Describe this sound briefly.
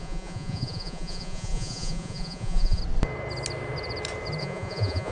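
Night insects chirping steadily.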